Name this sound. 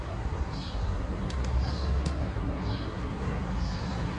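footsteps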